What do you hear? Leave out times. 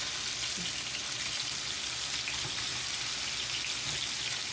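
Chicken drumsticks frying in an electric skillet: a steady sizzle with scattered small crackles.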